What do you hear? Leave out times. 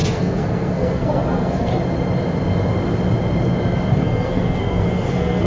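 Keikyu New 1000 series train with Toyo IGBT-VVVF inverter pulling away, heard from inside the car: over the steady rumble of the running train.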